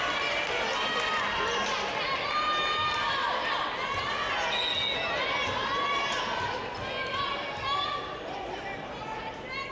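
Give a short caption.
Volleyball match in a gym hall: players and spectators calling out and cheering, with the ball being bounced and struck.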